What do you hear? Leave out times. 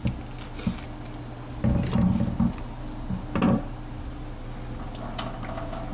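Kitchen work at a wooden cutting board.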